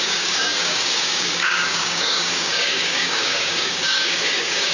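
Noodles and beef sizzling in a carbon-steel wok over a high-flame gas wok burner: a loud, steady hiss.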